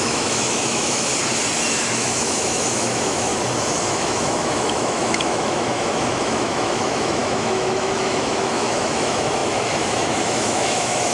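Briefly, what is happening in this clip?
Taiwan High Speed Rail 700T bullet train running past a station platform: a steady rushing noise.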